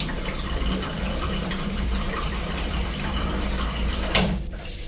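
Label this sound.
water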